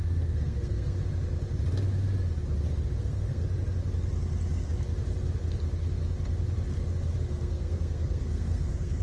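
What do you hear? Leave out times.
Kawasaki KVF 750 Brute Force ATV's V-twin engine running steadily at low revs while the quad crawls along a rutted mud trail, with small swells as the throttle is worked.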